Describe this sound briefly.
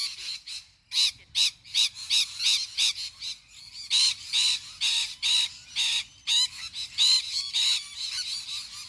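Rainbow lorikeets calling: a continuous, rapid stream of shrill chattering notes.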